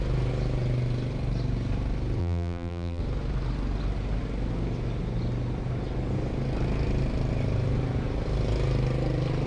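Small motorcycle engine running steadily, getting louder toward the end as the bike comes close on the test course.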